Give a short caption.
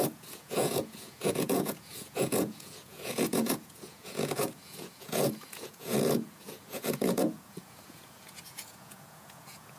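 Knife blade shaving thin curls down a wooden stick to make a feather stick.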